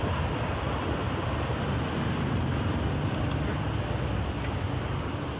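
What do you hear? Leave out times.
Honda ADV150 scooter ridden slowly through street traffic.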